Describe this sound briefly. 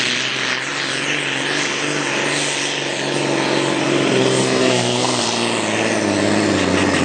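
Ford Powerstar tractor's diesel engine running flat out under load as it pulls a weight sled.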